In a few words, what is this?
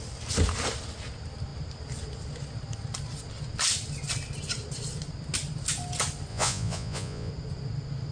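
rustling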